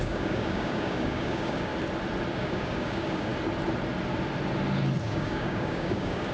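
Steady road and tyre noise with engine hum inside a 2014 Kia Forte5's cabin at highway speed, with a brief low hum swelling a little over four seconds in.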